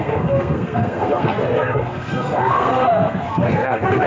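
People talking around the pool table, several voices overlapping in casual chatter.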